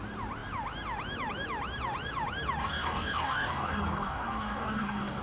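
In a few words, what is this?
siren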